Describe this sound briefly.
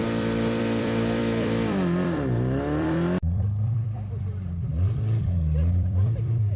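Engines of small open trials cars climbing a muddy hill at high revs. The first holds hard, high revs with some rise and fall.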